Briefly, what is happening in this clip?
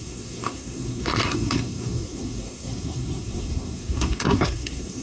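Hand tools clinking and tapping on metal under a Yamaha Warrior 350 ATV's engine.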